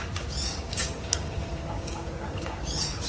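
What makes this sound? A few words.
lotus seeds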